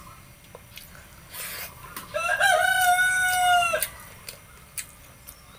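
A rooster crowing once: one long call of about a second and a half, with a few faint clicks of eating around it.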